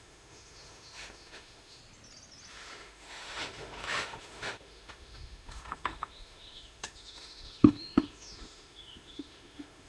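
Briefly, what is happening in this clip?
Scraping and knocking of firewood being pushed into a wood fire between the hearth stones, with occasional sharp clicks and clinks.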